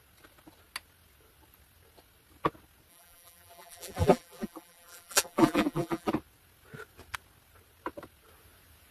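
Scattered small clicks and taps of tiny screws being fitted by hand into a 3D printer's print head carriage on the gantry, with a quick run of them in the middle.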